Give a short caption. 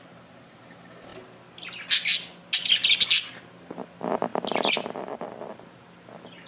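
Caged budgerigars chattering and squawking in bursts of quick, sharp chirps, with short quiet gaps between the bursts.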